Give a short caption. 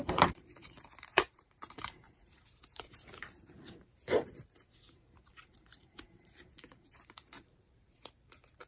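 Close-up handling of paper, stickers and crayons: light rustling, crinkling and small clicks.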